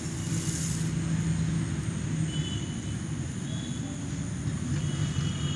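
Steady low outdoor rumble, with a brief hiss about half a second in and a few faint high chirps later on.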